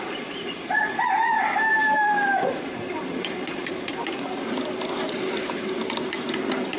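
A rooster crowing once, a single call of just under two seconds starting about half a second in, held steady and dropping off at the end. Scattered faint clicks follow.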